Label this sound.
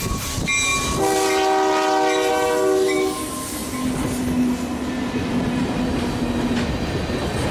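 freight train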